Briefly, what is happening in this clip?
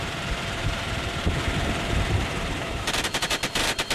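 Helicopter running steadily with a whine over the rotor and turbine noise.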